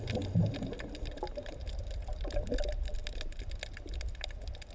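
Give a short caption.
Underwater audio through a camera housing.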